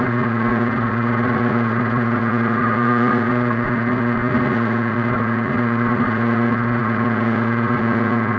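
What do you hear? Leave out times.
Vintage moped engine running at a steady cruising speed, one constant engine note that holds its pitch without change.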